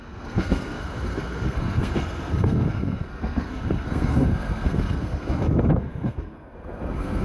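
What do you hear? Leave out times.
Seaton Tramway narrow-gauge electric tram on the move, its wheels rumbling steadily on the rails.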